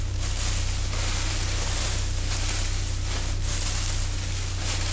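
A hand rummaging through loose dry hay: a continuous crackly rustle that swells and fades with each scoop.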